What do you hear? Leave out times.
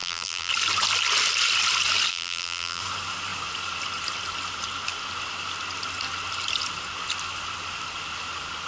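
Shallow creek water trickling past a camera set at the surface.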